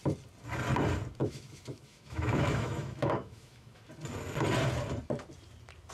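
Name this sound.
anchor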